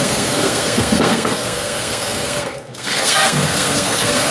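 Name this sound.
pressure washer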